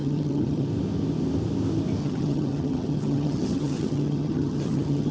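Room tone: a steady low mechanical hum, with a faint rustle about three and a half seconds in.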